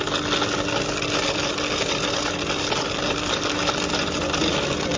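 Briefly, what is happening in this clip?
Electric ice-shaving (gola) machine running steadily: a constant motor hum with a dense grinding hiss of ice being shaved.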